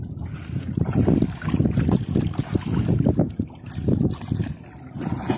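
A wooden paddle dipping and pulling through the water beside a small outrigger canoe, making irregular splashes and sloshing, with wind rumbling on the microphone.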